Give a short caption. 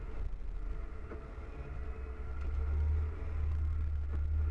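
Steady low drone of a John Deere 9460 RT tractor running under load, heard inside its closed cab.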